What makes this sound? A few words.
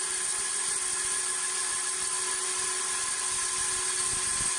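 pipe notcher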